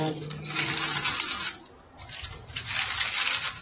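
Clothing fabric rubbing against the microphone in two rustling bursts of about a second each, with a brief voice at the start.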